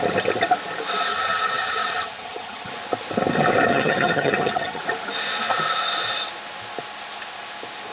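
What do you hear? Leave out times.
Scuba diver breathing through a regulator underwater.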